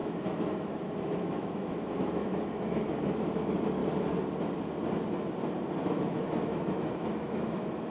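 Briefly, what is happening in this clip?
Car driving on an asphalt road, heard from inside the cabin: steady tyre and road noise under an engine hum whose pitch slowly rises and falls with speed through the bends, with a few light knocks.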